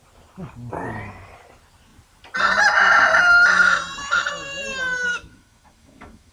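A rooster crowing once: one long call of nearly three seconds, starting about two and a half seconds in, after a shorter, quieter rising sound about a second in.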